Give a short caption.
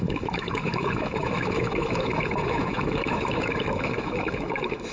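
A scuba diver breathing underwater through a regulator.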